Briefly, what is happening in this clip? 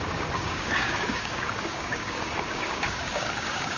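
Steady trickle of a small stream, with a few faint small taps and clicks of handling.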